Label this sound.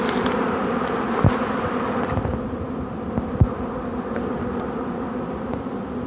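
honeybees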